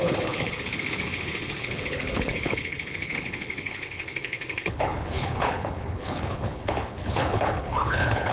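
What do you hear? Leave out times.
Road bike drivetrain spinning in a workstand: the chain whirs steadily over the Shimano 105 cassette as the cranks are turned.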